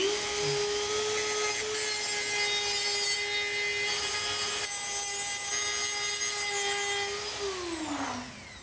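Dremel rotary tool spinning up, then running at steady speed with a high whine while its bit grinds the powder coat off the mounting holes of a steel scooter frame, down to bare metal. Near the end the motor is switched off and winds down.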